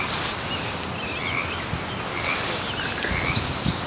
Jericho Park, Vancouver, BC, Canada - Jericho Park : the birds, the frogs and the jogger.